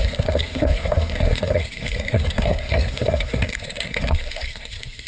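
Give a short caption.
Underwater sound through a chest-mounted GoPro housing as a spearfisher handles a speared fish.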